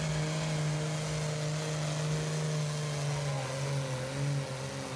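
Diesel engine of a Pro Stock pulling tractor running flat out while it drags the weight-transfer sled. The engine note is loud and steady, and it drops in pitch near the end as the pull slows under the load.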